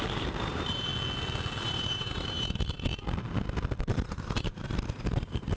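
A Yamaha FZ V3.0 motorcycle being ridden through traffic, its engine and road noise heard under heavy, ragged wind buffeting on the microphone. A thin, high, steady tone joins in about a second in and fades after a couple of seconds.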